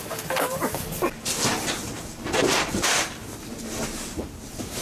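A large cardboard TV box and its styrofoam packing being handled and shifted: a few sharp knocks and scrapes, the loudest about three seconds in.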